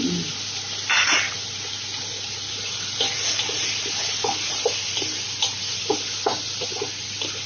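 Raw chicken pieces sizzling in oil in a frying pan, with a steady hiss, while a wooden spatula turns them, scraping and clicking against the pan; a sharper knock about a second in.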